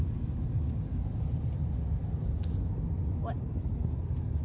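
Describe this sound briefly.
Steady low rumble of road and engine noise inside a moving car's cabin.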